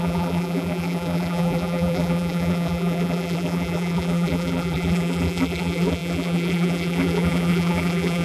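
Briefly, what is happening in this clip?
Kubota DC70 combine harvester's diesel engine running steadily with a constant low hum and a fainter high whine.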